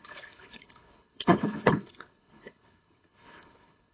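Close handling noise: a short cluster of clicks, knocks and rustling about one and a half seconds in, otherwise quiet.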